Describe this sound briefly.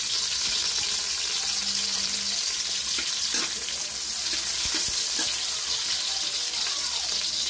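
Ginger and onion sizzling in hot oil in a metal wok: a steady frying hiss, with a few sharp clicks and taps of a metal spatula against the pan, a cluster of them late on.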